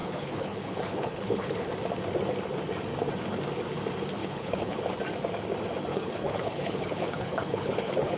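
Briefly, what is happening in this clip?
Emery Thompson 12-quart batch freezer running, its dasher churning the ice cream mix in the freezing barrel. The sound is a steady churning with a low hum and scattered light clicks throughout.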